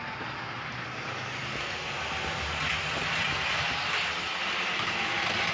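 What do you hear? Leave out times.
Model Class 158 Super Sprinter train running round the layout on freshly cleaned wheels: a steady motor-and-wheel running noise with scattered clicks.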